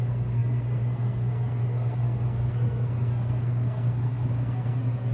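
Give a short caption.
Soft-serve ice cream machine running with a steady low hum while it dispenses soft serve into a cup.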